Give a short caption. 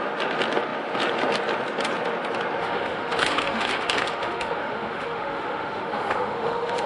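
Scattered sharp clicks and light knocks over a steady hiss.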